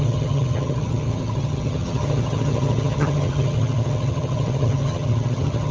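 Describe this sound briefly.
Diesel engine of a JCB backhoe loader running steadily while the backhoe arm dumps soil and swings back.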